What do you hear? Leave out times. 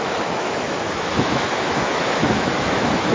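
Strong gale-force wind blowing steadily with a dense hiss, gusts buffeting the microphone with low rumbles.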